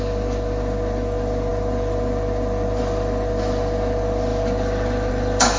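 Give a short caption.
Vacuum casting machine running with a steady hum while silicone is degassed under vacuum.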